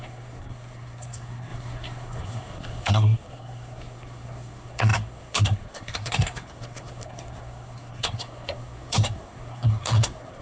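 Computer keyboard typing: faint, scattered key presses in small irregular runs, starting about three seconds in.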